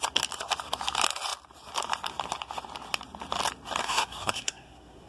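Plastic wrapper of a baseball card rack pack crinkling and tearing in irregular bursts as the pack is pulled open.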